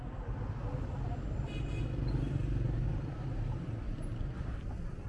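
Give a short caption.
Town street traffic heard from a moving car: steady road and engine rumble, with three short horn toots from passing vehicles.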